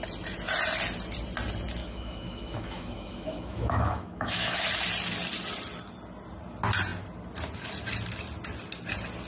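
Whole spices being tipped into a steel mixer-grinder jar: a few knocks of steel on steel, the loudest about three and a half seconds in, and cumin seeds pouring in from a steel bowl with a rushing patter for about a second and a half.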